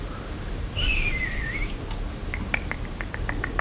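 A faint short whistle that falls in pitch about a second in, then a quick run of about ten light clicks, several a second, from computer input at the desk.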